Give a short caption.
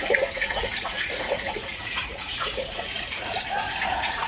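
Wet, watery sounds in a concrete pig pen where a sow has just been bathed.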